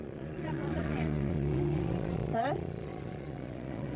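A motorcycle engine passing by, growing louder for about two seconds and then fading away.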